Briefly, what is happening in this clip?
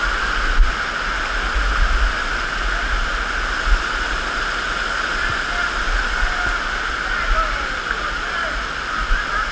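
Cascading waterfall water rushing steadily over rock steps, heard close up from within the falls, with a few sharp knocks and deep rumbling of water hitting the microphone; faint voices in the background.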